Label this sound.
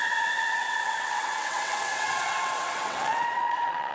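effects machine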